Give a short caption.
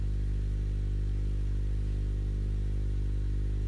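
Cold start of a third-generation Mazda 3's 2.0-litre four-cylinder through a Corksport axle-back exhaust.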